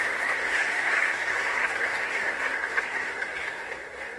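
Audience applauding in a large hall, steady at first and dying away near the end.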